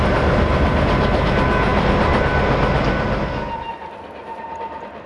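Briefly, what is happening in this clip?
FS Gr 625 steam locomotive and its carriages running past close by, loud and steady.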